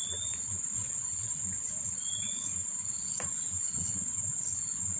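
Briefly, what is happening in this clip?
A steady high-pitched whine with a low hum beneath it and a few faint short chirps.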